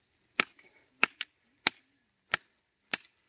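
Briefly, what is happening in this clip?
Cold Steel Jimislash competition chopper, a heavy chopping knife, striking a post oak round to split off kindling.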